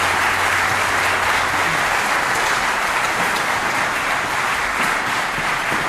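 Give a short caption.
Theatre audience applauding.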